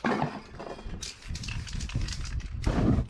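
Spray-paint work with fire on a canvas: several short hissing, rumbling whooshes, the loudest near the end, as the fresh orange paint is set alight.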